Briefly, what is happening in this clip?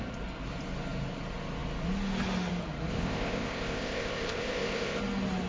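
Manitou MRT telehandler's diesel engine running, heard from inside the cab. Its note rises and settles back a few times as the machine is worked.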